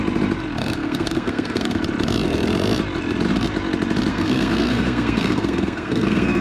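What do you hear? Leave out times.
Yamaha YZ250 two-stroke dirt bike engine revving up and down as it is ridden along a trail, the pitch rising and falling again and again.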